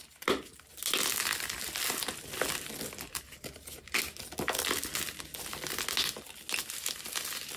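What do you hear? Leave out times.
Blocks of SPRI gym chalk being broken and crushed in bare hands: irregular crunching and crumbling, with a few sharp snaps standing out.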